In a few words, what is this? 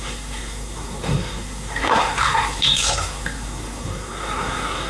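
safety razor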